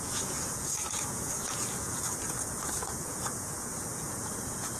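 Light clicks and taps of E-11 blaster replica kit parts knocking together as they are fitted by hand: a quick cluster about a second in, then a few single clicks near the middle.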